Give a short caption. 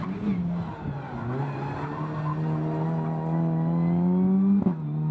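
Rally car engines at full throttle: a VW Golf II accelerates away hard, its engine note climbing through the revs and dropping back at each gear change.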